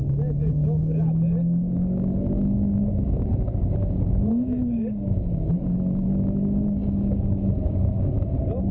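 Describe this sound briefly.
Renault Clio Sport rally car's engine heard from inside the cabin, driven hard. Its pitch climbs and drops again and again as it accelerates and lifts between chicanes.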